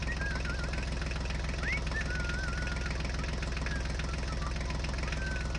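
Tractor engine chugging steadily with a fast knocking rhythm, with short high whistled chirps heard over it now and then.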